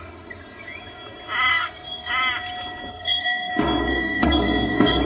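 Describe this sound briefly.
A crow cawing.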